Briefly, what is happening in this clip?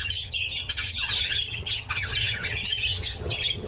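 Budgerigars chattering and warbling without a break, a dense run of quick chirps and scratchy squawks.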